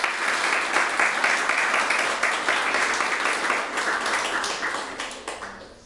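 Audience applauding, the clapping dying away about five and a half seconds in.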